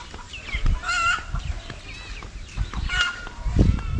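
Chickens calling in short calls, two clearer ones about a second in and about three seconds in, over a low rumble.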